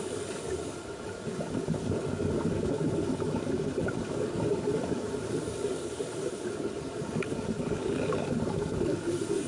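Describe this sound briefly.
Scuba breathing heard underwater.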